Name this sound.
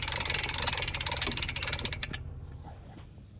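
boat engine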